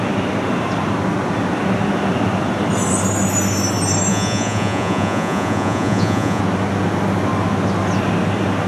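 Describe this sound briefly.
An E3-series Shinkansen train pulling into the platform, its running rumble growing steadily louder as it slows.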